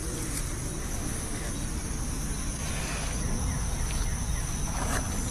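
Outdoor field ambience: a steady high insect trilling, with a low rumble underneath.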